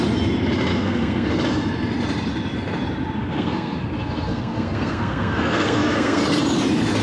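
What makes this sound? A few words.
freight train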